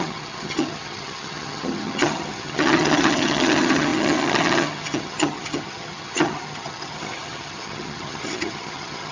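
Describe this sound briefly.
Industrial big-bag overlock sewing machine stitching heavy woven bag fabric.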